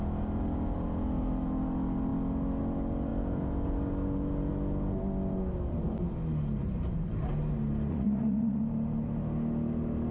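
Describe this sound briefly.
2003 Nissan 350Z's 3.5-litre V6, heard inside the stripped, caged cabin, running hard at full throttle on a race track with its pitch climbing through the revs.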